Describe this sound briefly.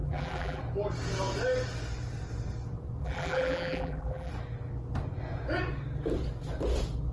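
A woman breathing hard with gasps and short voiced, effortful exhales between burpees.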